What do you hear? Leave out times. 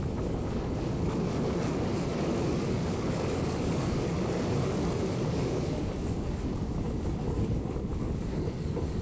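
A train running on the track, its wheels clattering over the rail joints in a steady, loud rumble.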